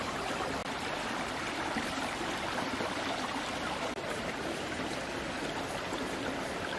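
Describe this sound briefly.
Steady outdoor rushing noise, like flowing water in a stream.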